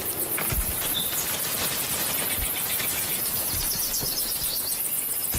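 Outdoor ambience of insects trilling steadily in a rapid, high-pitched pulse, with a few short bird chirps and a few soft knocks.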